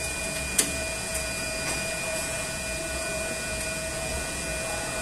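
Steady whir and hum of a running Schneider Electric Easy 3S UPS cabinet, with thin steady whining tones over a low rumble. A single sharp click comes about half a second in.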